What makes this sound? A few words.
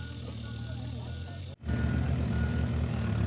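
backhoe loader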